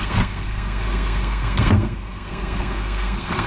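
Nylon spinnaker sailcloth and its sock rustling and sliding as they are pulled out of a sail bag, with two short knocks, the louder about one and a half seconds in. A low hum underneath cuts out near the end.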